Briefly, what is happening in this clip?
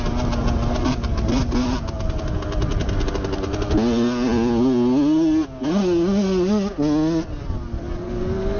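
Dirt bike engine under way, revving up and easing off over and over, with wind buffeting the microphone.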